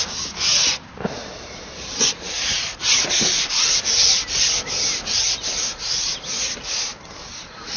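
Loud, rough rubbing or scraping noise close to the microphone, in quick irregular strokes about two or three a second.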